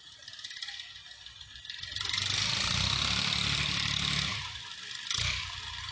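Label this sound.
tractor engine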